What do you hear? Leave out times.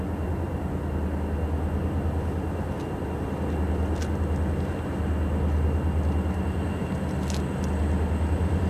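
Approaching diesel freight locomotives: a low, pulsing engine throb that grows steadily louder, with a thin high whine above it.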